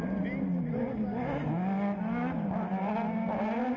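Several Buggy1600 autocross buggy engines revving hard as the pack races past, their pitch rising and falling through the gears.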